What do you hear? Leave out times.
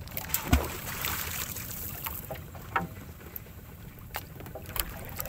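Small wooden outrigger boat drifting with its engine off: a faint wash of water against the hull, with scattered knocks and bumps from the boat and its gear.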